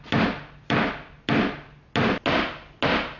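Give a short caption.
Claw hammer with a wooden handle driving a small nail into a thin wooden kit panel.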